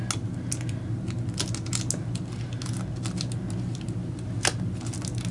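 Fingernails picking and scratching at the plastic shrink wrap on a Blu-ray steelbook case to find an edge to peel: irregular small clicks and ticks. A steady low hum sits underneath.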